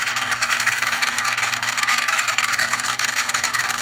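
LEGO table saw driven by a half-horsepower motor, running steadily with a hum and a whir while a LEGO brick is fed into its spinning blade.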